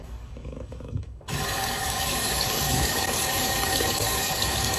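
Bathroom sink faucet turned on about one and a half seconds in, then running steadily into the basin.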